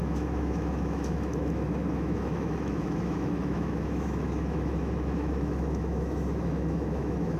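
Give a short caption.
Steady, deep cabin drone of a jet airliner in cruise flight: engine and airflow noise heard from a window seat inside the cabin, with a few faint clicks.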